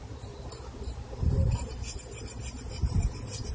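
Diamond needle file rasping in quick strokes along the ball groove of a hardened-steel MGN15 linear guide rail, a high scratchy sound that starts about one and a half seconds in, with a few dull knocks underneath. The groove is being filed out so that a binding carriage will run freely.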